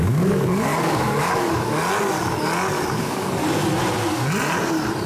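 Koenigsegg Agera's twin-turbo V8 being revved while the car stands, blipped several times so the engine note rises and falls in pitch.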